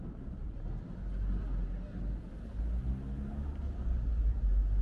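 Street noise: a steady low rumble that swells near the end, with people's voices heard briefly about three seconds in.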